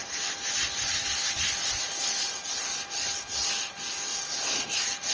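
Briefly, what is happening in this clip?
A hand rubbing a sheet of paper laid over a gel printing plate, burnishing it down to pull a monoprint.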